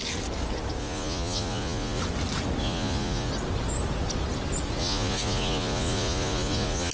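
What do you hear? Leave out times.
Low steady outdoor ambience broken by a handful of sharp clicks as a cigarette lighter is worked to light a cigarette.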